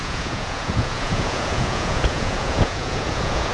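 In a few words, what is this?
water slide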